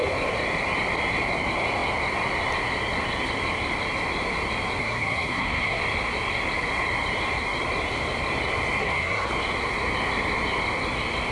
features threatened frog species, the pine barrens tree frog, and the short call of a barred owl
Port Norris, NJ, USA, 29 April 2017, 21:15